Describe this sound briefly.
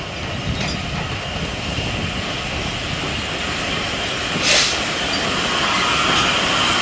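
Narrow-gauge steam tank locomotive and wooden carriages of the Isle of Man Steam Railway on the move.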